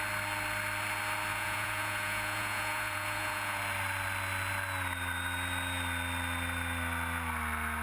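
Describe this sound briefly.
Motor and propeller of a radio-controlled Trojan T-28 model airplane heard from a camera mounted on the plane.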